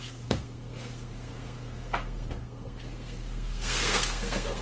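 A thump as the air-locker compressor is set down on a table, a lighter knock about two seconds later, then plastic packaging rustling from about four seconds in.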